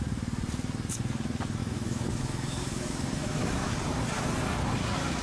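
An engine running steadily with an even, fast low pulse, and a sharp click about a second in.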